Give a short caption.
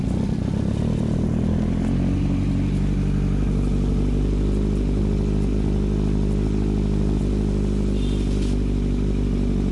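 Kawasaki Z900's inline-four engine, freshly started, idling steadily and loud through an aftermarket MGP slip-on exhaust.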